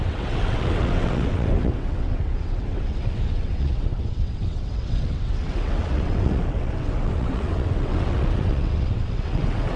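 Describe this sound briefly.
Ocean surf washing up a sandy beach.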